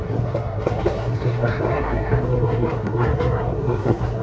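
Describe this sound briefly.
ICF passenger coach of an express train running at speed: a steady low rumble of wheels on the track with scattered knocks and rattles.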